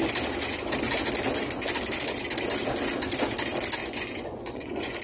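Fiat 147 race car driving, heard inside its stripped cabin: the engine running under a dense, fast mechanical clatter of rattles, easing off somewhat about four seconds in.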